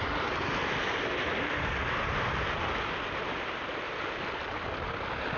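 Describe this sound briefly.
Ocean surf washing over a rocky shoreline, a steady rushing with no let-up.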